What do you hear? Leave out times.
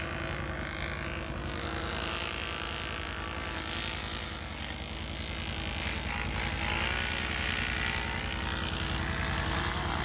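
ATV engine running continuously, its pitch rising and falling a few times as the quad is driven through deep snow.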